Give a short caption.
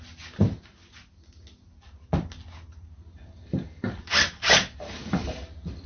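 About a dozen separate sharp clicks and knocks as screws and wooden stretcher-frame pieces are handled and a screw is fitted onto the bit of a cordless impact driver, which does not run.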